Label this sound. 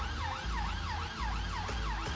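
siren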